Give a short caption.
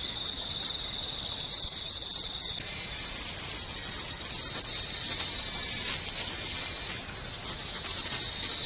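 Insects calling.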